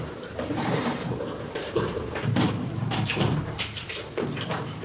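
Eating rice by hand from a steel thali: fingers mixing rice and curry against the metal plate, with chewing and mouth noises, in short irregular clicks and smacks.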